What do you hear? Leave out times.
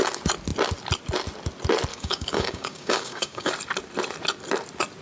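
Close-miked chewing of crunchy kimchi.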